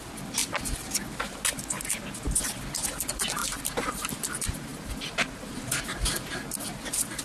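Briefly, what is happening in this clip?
Thin paper strips and small pieces of clear adhesive tape handled and pressed onto a card: irregular crisp rustles and crackles.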